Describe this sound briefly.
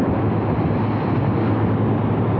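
Yamaha Nouvo LC135 scooter's single-cylinder four-stroke engine running steadily at a cruise of about 70 km/h, mixed with a steady rush of wind and road noise.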